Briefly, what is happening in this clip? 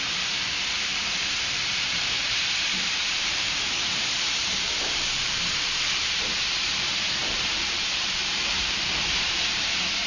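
Steam locomotive hissing loudly and steadily with escaping steam as it slowly draws its coaches past.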